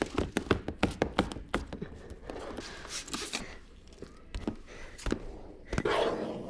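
Squeegee and scrub pad working wet car window glass during tint installation: quick taps and scrapes, about four a second at first, then slower, quieter scraping. A louder rush of noise comes about five and a half seconds in.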